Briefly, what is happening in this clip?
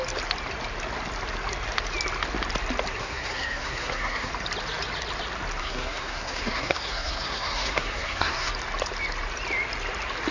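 Steady rushing like running water, with a few short bird chirps.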